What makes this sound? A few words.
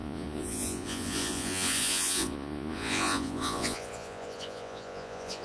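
pouring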